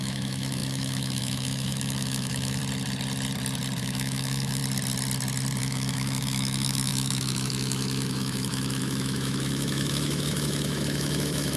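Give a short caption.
Thunder Mustang's Falconer V-12 engine idling at low power while the plane taxis, a steady low drone with propeller noise. It gets gradually louder over the first two-thirds.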